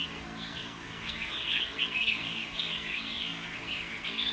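Red-whiskered bulbuls chirping in quick, overlapping calls without a break, over a faint steady low hum.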